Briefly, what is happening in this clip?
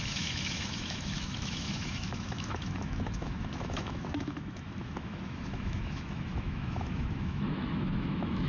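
Water and whitebait poured from a plastic bucket onto a wooden-framed wire-mesh sieve, draining through the mesh into a tub below, over a steady low rumble.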